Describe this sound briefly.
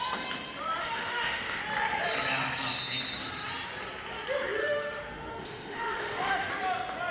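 Basketball game in a school gym: indistinct voices of players and people courtside calling out, echoing in the hall, with a ball bouncing on the hardwood floor now and then.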